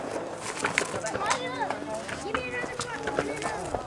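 Fireworks going off: a sharp bang at the start, followed by scattered pops and crackles, with people calling out in the background.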